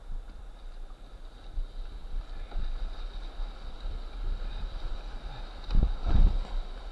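Whitewater rapids rushing around a kayak as it is paddled through, with wind buffeting the microphone. A louder surge of water and wind rumble comes about five and a half seconds in.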